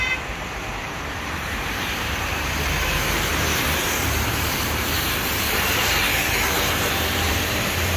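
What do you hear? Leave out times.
Street traffic: motor vehicles running and passing.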